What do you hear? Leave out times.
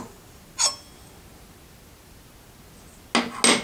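Metal clinks and clatter of table saw parts being handled as the outer arbor flange comes off and the saw blade is lifted off the arbor.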